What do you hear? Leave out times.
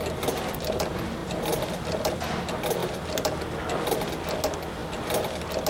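Sewing machine stitching slowly, heard faintly: a light, fairly regular ticking of the needle over a low steady hum.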